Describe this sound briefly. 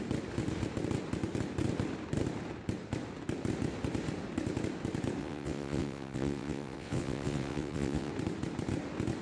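Dense, continuous barrage of fireworks from a Russo Fireworks display: rapid overlapping bangs and crackling with no pause.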